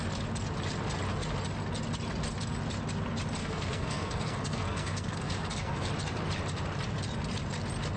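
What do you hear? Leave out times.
Amphibious excavator's diesel engine running steadily under a dense, fast, even clatter from its pontoon tracks as the machine travels through river water.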